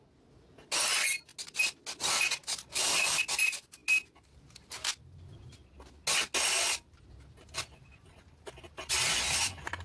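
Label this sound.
power drill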